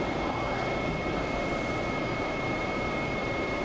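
Washington Metro 7000-series railcar heard from inside as it slows into a station: a steady rumble from the wheels and running gear, with a thin, steady high tone held over it.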